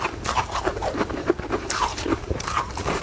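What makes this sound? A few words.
ice crunching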